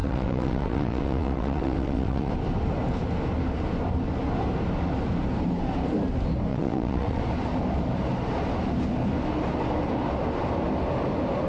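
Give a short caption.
Regional passenger train running at speed, heard from inside the carriage: a steady, loud rumble of wheels on rails with a faint wavering higher tone over it.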